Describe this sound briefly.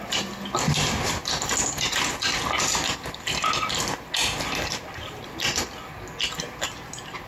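Eating sounds: chewing, with irregular clicks of cutlery against dishes.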